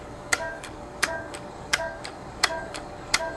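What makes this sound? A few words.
microneedling device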